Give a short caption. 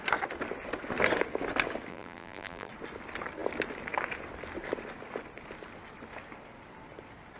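Bicycle riding over a bumpy grass and dirt path: a steady rustle of tyres and grass, thick with small rattles and clicks from the bike jolting over the rough ground.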